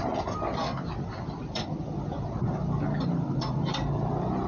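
Scattered sharp snaps and clicks, several seconds apart and irregular, from twigs, branches and plastic rubbish being pulled and broken out of a clogged culvert by hand.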